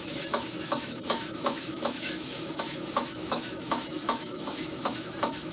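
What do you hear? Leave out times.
Metal ladle scraping and clanking against a wok while fried rice is stir-fried over a wok burner, with sizzling and the steady rush of the flame.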